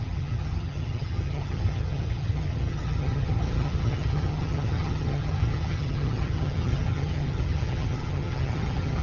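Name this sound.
floodwater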